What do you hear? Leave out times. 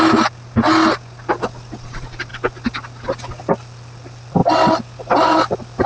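Honking bird calls in groups of three or four, evenly spaced, each call short and pitched, with a few light knocks in between.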